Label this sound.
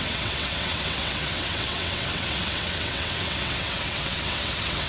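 frying meat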